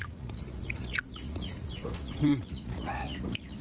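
Chickens clucking, with one loud short call about two and a half seconds in, and a few sharp clicks.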